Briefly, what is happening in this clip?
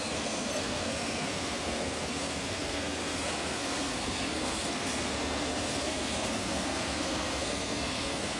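Freight train of autorack cars passing fast at close range: a steady, loud rumble and rattle of steel wheels on the rails.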